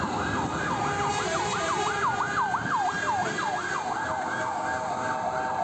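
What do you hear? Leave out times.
Several fire truck sirens sounding together, in celebration rather than for an emergency.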